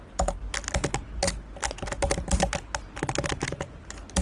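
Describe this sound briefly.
Typing on a computer keyboard: irregular runs of quick key clicks broken by short pauses.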